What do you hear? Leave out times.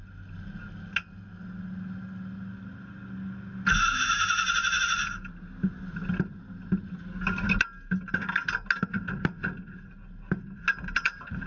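Dirt-track hobby stock race car engine running low and steady, heard from inside the car.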